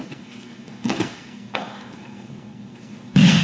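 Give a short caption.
Grapplers' bodies hitting a foam training mat during a jiu-jitsu sweep: a few soft thuds.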